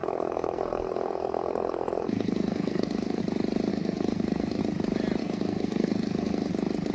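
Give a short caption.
Gasoline engine of a large radio-controlled MiG-3 model running steadily with its propeller turning.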